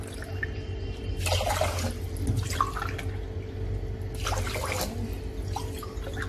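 Sugar and water heating in a kadhai on a gas stove for rasgulla syrup, starting to bubble as it comes up to the boil. There are a few short bursts of bubbling and splashing about one and a half, two and a half and four and a half seconds in, over a steady low hum.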